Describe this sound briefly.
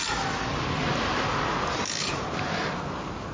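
A steel spanner clicking and rasping on the brake hose banjo bolt of a Mitsubishi Colt front brake caliper as the bolt is tightened.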